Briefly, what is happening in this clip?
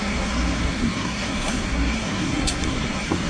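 Steady low background hum, with a few light clicks and taps from parts being handled on a workbench.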